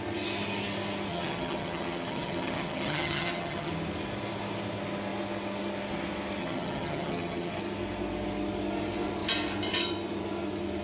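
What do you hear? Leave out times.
Motor-driven screw oil expeller running under load, pressing seeds into cake with a steady mechanical hum and grinding.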